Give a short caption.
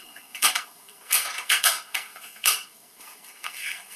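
Light handling clicks and knocks of a homemade open-slot wiring raceway duct.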